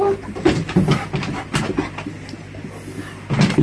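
A dog's claws clicking and paws knocking on hard plastic raised dog platforms as it steps and jumps between them: a string of sharp, irregular clicks.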